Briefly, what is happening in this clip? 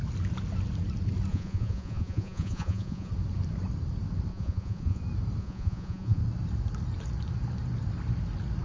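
Small lake waves lapping and trickling against shoreline rocks over a steady low wind rumble.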